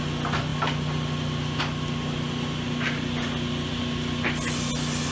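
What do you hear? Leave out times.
Sawmill saws running with a steady motor hum.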